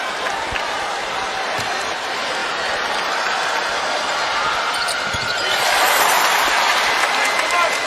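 A basketball is bounced a few times on a hardwood court over steady arena crowd noise. About five and a half seconds in, the crowd's cheering swells as a free throw goes in.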